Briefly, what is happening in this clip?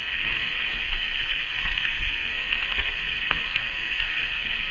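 A steady, high-pitched insect drone, typical of a rainforest cicada chorus, carries on throughout.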